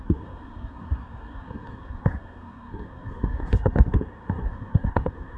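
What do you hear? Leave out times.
A few separate clicks.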